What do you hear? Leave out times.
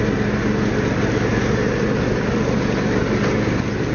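John Deere riding lawn mower's engine running steadily under load while mowing grass, heard from the driver's seat. The engine is running well on its test mow after being brought back from not running.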